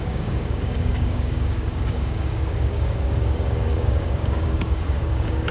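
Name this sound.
engine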